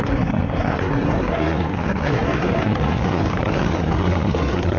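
Wind rushing over the microphone of a moving vehicle, mixed with a steady engine and road noise.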